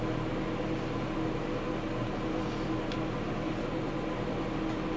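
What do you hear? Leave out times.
Steady low room hum made of several even tones.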